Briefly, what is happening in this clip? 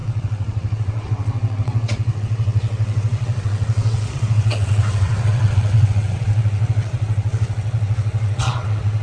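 A vehicle engine running steadily with a fast, even pulse, a few sharp clicks over it.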